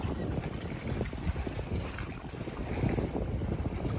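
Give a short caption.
Wind buffeting the microphone over water rushing and slapping along the hulls of a Hobie 16 catamaran under sail in choppy water.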